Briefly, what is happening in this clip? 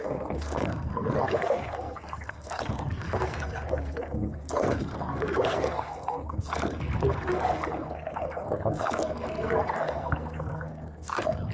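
Paddle strokes in lake water: the blade dipping and pulling.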